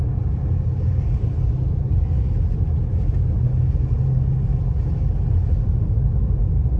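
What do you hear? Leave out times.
Car driving on a wet road, heard from inside the cabin: a steady low rumble of engine and tyres.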